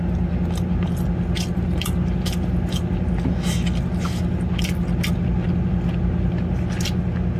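Close-up eating sounds: chewing and biting of rice and konjac noodles, with scattered short clicks and scrapes of a plastic spoon against a plastic meal tray. A steady low hum sits underneath.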